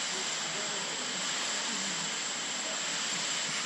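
A steady, even hiss with no change in level, with faint voices beneath it.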